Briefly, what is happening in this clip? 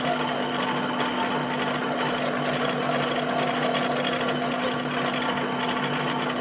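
HP 7585B pen plotter drawing dots: a fast, continuous pecking of the pen dropping onto and lifting off the paper for each dot, over a steady hum.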